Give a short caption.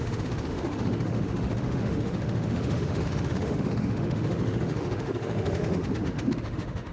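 Motorised snow tow's engine running steadily as it pulls a sled along a snowy road, with the rumble of the ride over the snow.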